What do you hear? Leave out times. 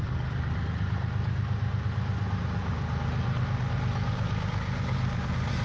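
Diesel locomotive engines of an approaching freight train: a steady low drone that grows gradually louder as the locomotives near.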